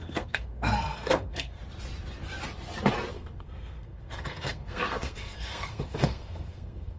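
A folding knife slitting the packing tape along the seams of a cardboard shipping box, in a series of short, irregular cutting strokes, with the box shifting and rubbing against a wooden table as it is turned.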